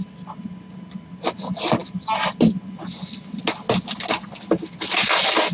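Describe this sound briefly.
Plastic wrap and packaging of a Panini Encased trading-card box being torn open and crinkled by hand, in irregular clusters of short tearing and rustling bursts, over a faint steady low hum.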